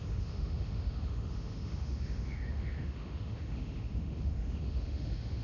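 Park ambience: a steady low rumble with faint bird chirps and calls over it, a few short chirps about one and a half to two and a half seconds in.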